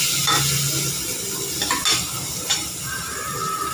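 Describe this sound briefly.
Onions frying in hot oil in a pan, sizzling.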